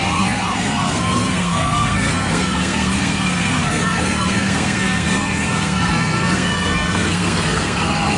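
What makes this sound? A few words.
siren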